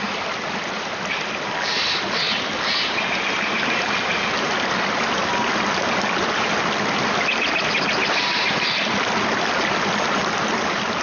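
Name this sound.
stream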